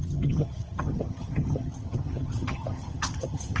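Footsteps walking over dry fallen leaves, an irregular crackling crunch several times a second, over a low rumble from the handheld camera moving.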